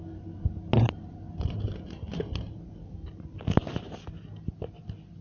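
Budgerigars in a wire cage: scattered sharp clicks and knocks mixed with short, soft chirps, over a low steady hum.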